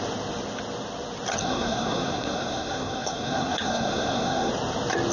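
Desoldering at a circuit board with a soldering iron and copper solder wick: a few faint, sharp clicks and ticks as the iron tip works the wick over the IC pins, the loudest about three and a half seconds in, over low background hiss.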